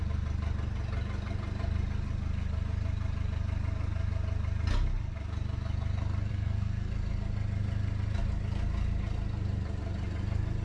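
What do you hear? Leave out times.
Lifted Toyota Hilux off-road truck's engine running at low revs as the truck turns and backs up slowly.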